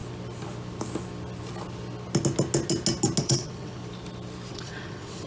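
Wire whisk stirring bath bomb powder in a stainless steel bowl, with faint scraping and clicks. About two and a half seconds in, a quick run of about ten sharp clicks lasts roughly a second as the whisk strikes the metal bowl.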